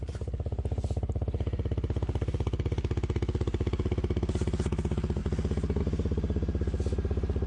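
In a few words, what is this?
ATV engine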